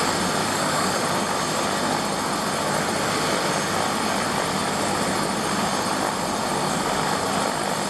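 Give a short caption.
Helicopter engine and rotor running steadily: an even rush of noise with thin steady high whines over it, holding the same pitch and level throughout.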